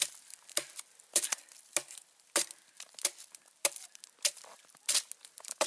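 Hatchet chopping into the side of a lying log, about ten sharp wood strikes at a steady pace of roughly one every half second or so.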